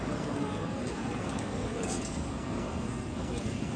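Meat sizzling on a Korean barbecue table grill as a steady hiss, with a few metal clinks from tongs turning the pieces on the wire grate.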